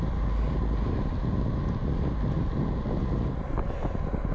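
Wind rushing over the camera's microphone while riding a bicycle at about 15 mph, a steady low rush.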